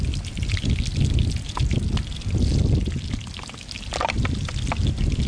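Hot oil sizzling and crackling in a small pan of battered shrimp frying over a wood fire, with many sharp pops. A heavy low rumble comes and goes throughout, wind buffeting the microphone.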